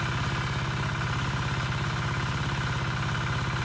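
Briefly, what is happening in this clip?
A motor or engine running steadily at constant speed: an unchanging low hum with a higher whine above it.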